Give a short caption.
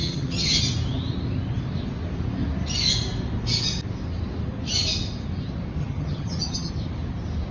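Short, high-pitched bird chirps, singly or in quick pairs and scattered irregularly, over a steady low outdoor rumble.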